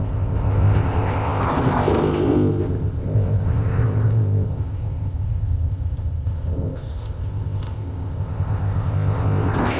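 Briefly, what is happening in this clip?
Mitsubishi Lancer Evolution X's turbocharged four-cylinder running through a MagnaFlow exhaust with a catless DC test pipe, its exhaust note rising and falling in pitch as the car is driven.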